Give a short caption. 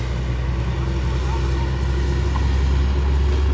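A steady low rumble, slowly growing louder, with faint distant shouts of players on a football pitch.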